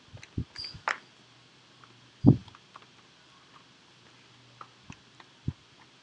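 Scattered light clicks and taps with a few dull thumps, the loudest about two seconds in: handling noise from drawing on a screen, over a faint steady hiss.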